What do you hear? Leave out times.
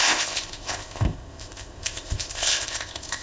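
Foil wrappers of 2019 Bowman baseball card packs crinkling and tearing as packs are opened by hand, in irregular crackly spurts with short pauses between.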